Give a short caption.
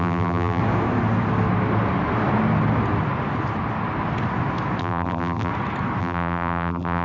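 Steady mechanical running noise with a constant hiss and a low hum.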